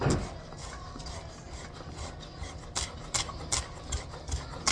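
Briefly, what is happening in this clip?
Kitchen knife chopping a scallion on a wooden cutting board.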